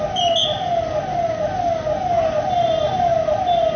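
Vehicle siren sounding in quick, repeated falling sweeps, about two to three a second, with a few short high whistle tones over it.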